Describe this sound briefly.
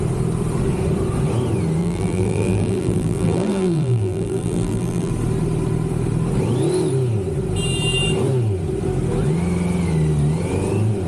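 Kawasaki Z900's inline-four engine being ridden and revved, its exhaust note rising and falling again and again with throttle blips and gear changes.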